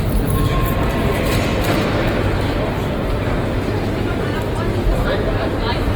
Bielefeld, main station hall anbience. my train from Cologne to Berlin was cancelled due to a failure, so i took the chance to have a short break at this city, where i've never been before, but have passed 1000 times.
(tech note: Olympus LS5, OKM2+A3, binaural)
Bielefeld, Germany, 20 April 2012, 18:20